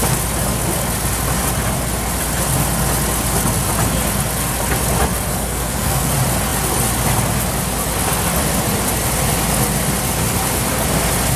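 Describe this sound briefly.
Narrow-gauge ride-on play train running, heard from a coach just behind the locomotive's tender: a steady rumble of the engine and wheels.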